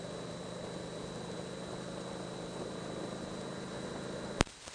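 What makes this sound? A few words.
motorcycle engine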